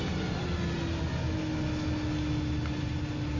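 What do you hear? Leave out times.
Dennis Dart SLF bus's engine and loud Voith automatic gearbox heard from inside the saloon under way.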